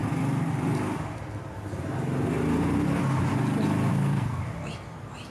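A motor vehicle engine running past, growing louder to a peak about three seconds in and then fading away.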